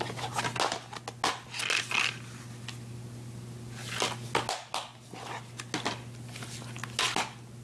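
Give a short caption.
Plastic DVD case being handled: opened and closed, turned over and moved on a wooden floor, giving a series of short clicks and brief rustles. A steady low hum runs underneath.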